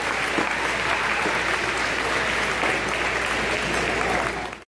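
Audience applauding, a dense steady clatter of many hands clapping that cuts off abruptly near the end.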